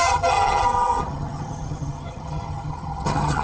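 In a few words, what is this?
car horn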